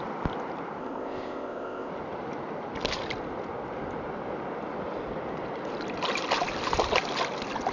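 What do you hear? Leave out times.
Steady rush of river water flowing over rocks.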